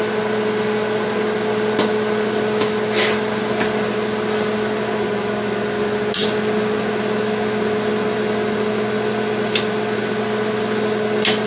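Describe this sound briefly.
Sharp clicks of the front-panel switches and knobs on an S1-54 valve oscilloscope being set.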